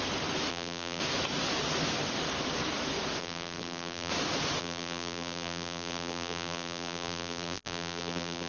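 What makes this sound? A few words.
waterfall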